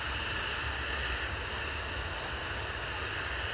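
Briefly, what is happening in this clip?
Jet engines of a Ryanair Boeing 737-800 (CFM56 turbofans) running steadily at low taxi power, a steady whine over a low rumble, with no spool-up.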